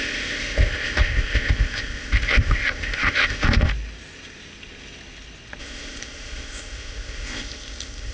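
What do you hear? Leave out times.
Snowmobile engine and track running steadily along a packed snow trail.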